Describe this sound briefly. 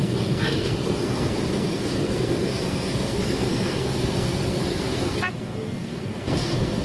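Busy restaurant kitchen noise: a steady mechanical rumble from the exhaust hood and gas-fired steamers, with steel plates and ladles clinking now and then and voices in the background.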